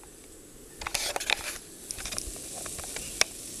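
A potato pancake frying in a pot on a backpacking gas canister stove: crackling and light clicks start about a second in, over a steady low rush.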